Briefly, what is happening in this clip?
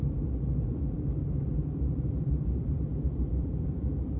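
Steady low rumble of an Airbus A319-131 in flight, heard from inside the cabin: engine and airflow noise.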